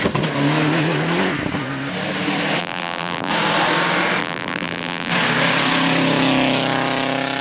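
Rally car engines at full throttle: for about two seconds a car revs hard through a hairpin, its note rising and falling with the throttle, then a second car accelerates towards and past, its engine note climbing steadily for several seconds.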